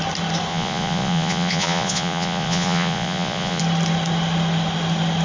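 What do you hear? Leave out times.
A steady low hum, with scattered small clicks and soft wet squishes as hands pull the gills off a raw crab and handle its shell over a pot of water.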